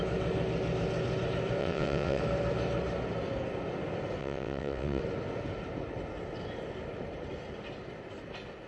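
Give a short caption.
EMD SD9 diesel locomotives, with their 16-cylinder 567 two-stroke engines, running as they pull a string of tank cars away.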